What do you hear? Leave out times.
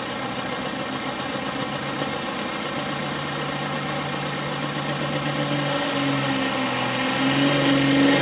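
A John Deere Pro Farm pulling tractor's turbocharged diesel engine revs up and hauls the weight-transfer sled down the track under full load.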